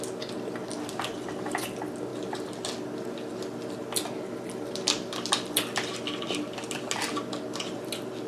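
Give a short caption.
Cooked lobster claw shell being cracked and picked apart by hand: scattered small cracks and clicks.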